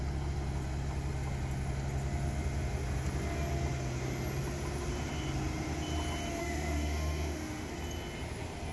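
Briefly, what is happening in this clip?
Komatsu D31P crawler dozer's diesel engine running steadily under load.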